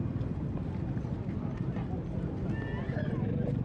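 Indistinct chatter of shoppers at an open-air flea market, with footsteps crunching on a gravel path.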